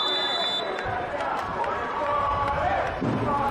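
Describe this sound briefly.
Low murmur of crowd voices in an indoor sports hall.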